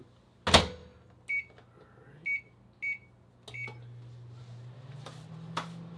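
Microwave oven: a loud knock as its door shuts, four short keypad beeps, then the oven starts running with a steady low hum that gains a slightly higher second note a moment later. A single click comes near the end.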